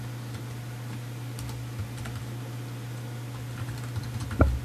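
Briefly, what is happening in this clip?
Typing on a computer keyboard, faint and irregular keystrokes over a steady low electrical hum.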